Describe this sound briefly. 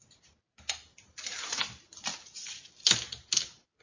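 Sheets of paper and cardstock being handled and slid over a cutting mat.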